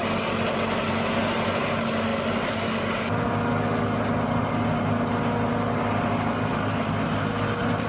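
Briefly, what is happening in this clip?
New Holland FX48 self-propelled forage harvester running under load, chopping standing maize through its Kemper row header: a loud, steady mechanical drone with constant whining tones over a hiss.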